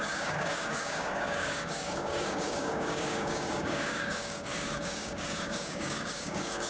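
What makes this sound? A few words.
floor brush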